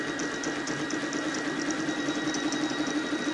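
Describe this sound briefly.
High-speed 3D printer printing PETG: the stepper motors buzz and whine in a fast, even rhythm as the toolhead shuttles at very high speed and acceleration, over a steady high-pitched whine.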